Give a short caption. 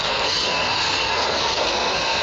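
Plush-toy stuffing machine blowing stuffing through its nozzle into a stuffed dog.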